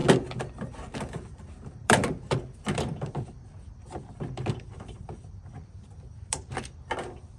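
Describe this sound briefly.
Irregular clicks, knocks and rattles of hard plastic and metal as a power liftgate latch actuator is worked loose from inside the liftgate by hand.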